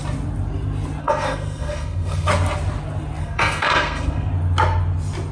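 Kitchen knife chopping through tough strips of cow skin (wele) on a wooden chopping board: a handful of irregular knocks of the blade hitting the board, the loudest a double knock about four seconds in, over a low steady hum.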